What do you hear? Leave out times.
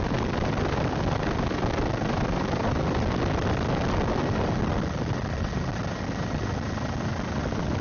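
Helicopter in flight, heard from on board: loud, steady engine and rotor noise with a faint steady whine.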